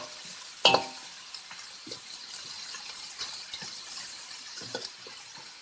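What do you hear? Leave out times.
Duck pieces and radish chunks sizzling in a hot wok, stir-fried with a metal spatula that scrapes and clacks sharply against the wok again and again.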